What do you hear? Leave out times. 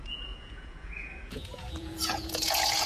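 Water from an outdoor tap running and splashing into a plastic baby bath tub.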